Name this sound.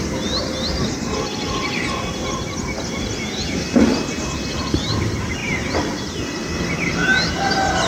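bird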